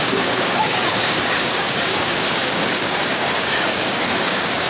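Heavy rain falling steadily, a dense, even hiss of water.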